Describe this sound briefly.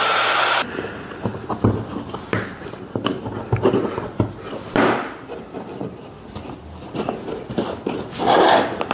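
Compact router with a 5 mm bit running at steady speed in a mortising jig, cutting a domino mortise in hardwood.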